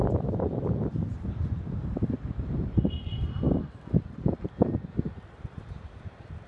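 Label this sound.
wind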